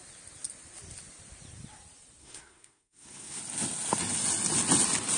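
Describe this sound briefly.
Water scooped with a bowl from a metal pot and poured out.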